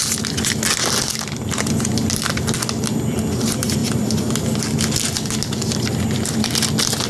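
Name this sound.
card pack wrapper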